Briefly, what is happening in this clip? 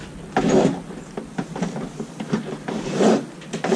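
Electrical cables being pulled by hand through the boat's wiring pipe and hard-top fitting: a few irregular scraping, rustling slides of wire against the fitting.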